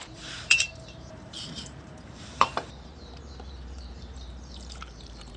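Water pouring from a soft plastic water bottle into a collapsible silicone pot, with a couple of sharp clinks of camp cookware.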